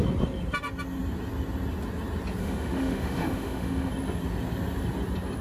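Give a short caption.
Diesel engines of a Sumitomo SH210 hydraulic excavator and dump trucks running steadily.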